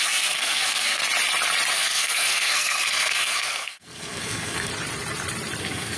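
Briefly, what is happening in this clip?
Sea bass pieces frying in hot oil in a pan, a steady sizzle.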